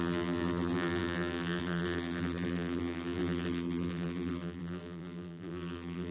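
A pack of motocross bikes launching off the start gate at full throttle, many engines revving at once. The sound eases about five seconds in as the bikes pull away.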